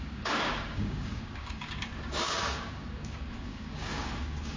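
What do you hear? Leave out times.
Handling noise as hands fit a bolt into a steel stand frame.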